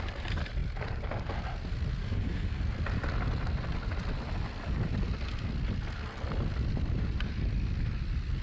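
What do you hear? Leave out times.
Mountain bike riding over a rough trail: tyres rumbling over dirt and stones, with scattered clicks and knocks from the bike and wind on the microphone.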